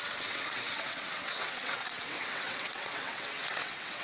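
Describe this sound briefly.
A bare hand scraping and digging through loose, dry soil and fine roots around a sweet potato tuber, making irregular soft scratches and rustles.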